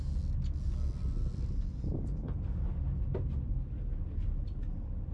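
Boat engine running with a steady low rumble, wind buffeting the microphone, and a few brief knocks around the middle.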